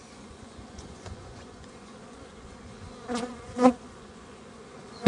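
Honey bees humming steadily around an open hive, with a bee buzzing close by twice about three and a half seconds in. A single sharp click near the end.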